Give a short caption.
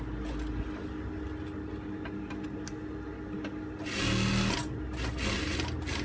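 JUKI industrial sewing machine: the motor hums steadily throughout, broken by about ten short bursts of stitching with stops between them.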